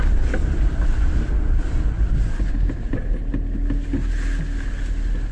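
Cabin noise inside an Ineos Grenadier 4x4 driving over a rutted mud track: a steady low engine and tyre rumble, with a few sharp knocks from the body and suspension over bumps in the first second.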